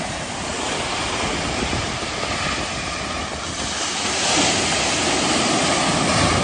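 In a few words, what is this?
wind noise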